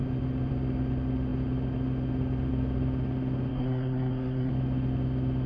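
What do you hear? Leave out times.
Rotorway experimental kit helicopter in flight, heard from inside its cockpit: a steady low drone of engine and rotor. It holds even throughout, with one strong low hum and its overtones.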